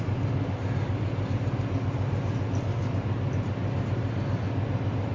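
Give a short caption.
A steady low mechanical hum, even throughout, with nothing standing out over it.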